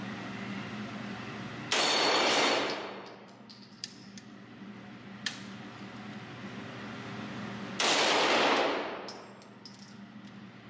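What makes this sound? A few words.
pistol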